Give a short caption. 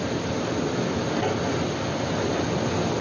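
Metal clinking and tapping as a welding electrode holder and small steel pieces are handled between welds.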